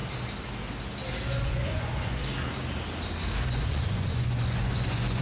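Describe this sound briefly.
Outdoor woodland ambience: a steady low hum.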